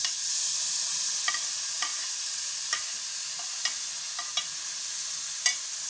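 Spiced masala sizzling in hot oil in a steel frying pan, a steady high hiss. A metal spoon stirring in the pan clinks sharply against the steel about eight times at irregular moments.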